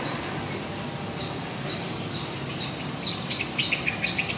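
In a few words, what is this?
bird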